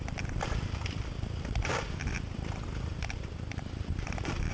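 Footsteps crunching through dry leaves and undergrowth on a forest floor, with a few sharp cracks of snapping twigs and a brief rustle of brush, over a steady low rumble.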